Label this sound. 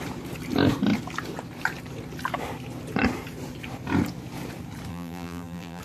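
pig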